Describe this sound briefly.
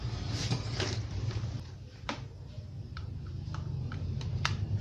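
Irregular clicks and knocks of hands handling and fastening the plastic cabinet and back cover of a Sony Wega CRT television, over a steady low hum.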